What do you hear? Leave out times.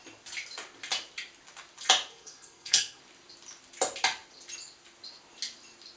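A kitten perched on a plastic toilet seat and training ring makes irregular small clicks and taps, about a dozen, as its claws and paws shift on the plastic.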